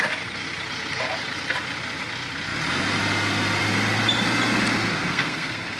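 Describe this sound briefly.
TYM TX47 compact tractor's diesel engine running.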